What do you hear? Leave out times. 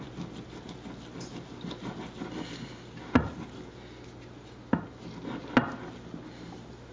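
Spatula stirring thick sourdough starter in a glass bowl, knocking against the glass.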